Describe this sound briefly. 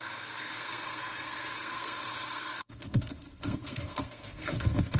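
A faint steady hiss.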